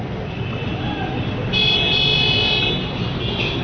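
Street traffic noise, with a vehicle horn sounding once for about a second near the middle, loud and steady in pitch.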